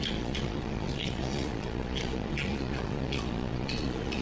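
A person chewing braised pork elbow, the gelatinous skin fried in oil, with about six wet mouth smacks and clicks at irregular intervals over a steady low background hum.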